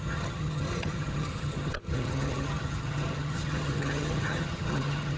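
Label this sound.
motorcycle engines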